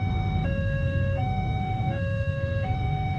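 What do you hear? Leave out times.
Railway level-crossing alarm sounding a steady alternating two-tone signal, warning that a train is coming.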